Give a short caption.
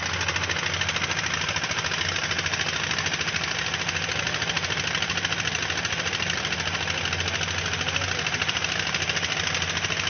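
Fishing boat's diesel engine running steadily while under way.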